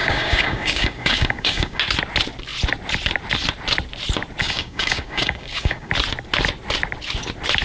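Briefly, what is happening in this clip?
A deck of tarot cards being shuffled by hand.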